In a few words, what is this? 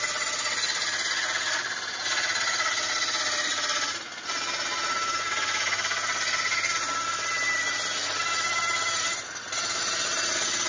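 table saw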